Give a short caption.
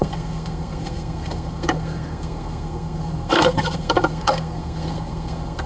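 Light clicks and rubbing from gloved hands working a small line free of its clip on the transmission's underside.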